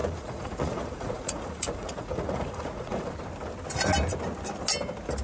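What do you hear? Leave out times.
Steady rain patter around an open car, with a few sharp clicks and metal knocks as a backpacking stove is fitted to its gas canister and a metal camp pot is handled.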